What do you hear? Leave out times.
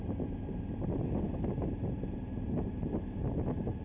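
Engine of the road vehicle carrying the recorder, rising slowly in pitch as it gathers speed.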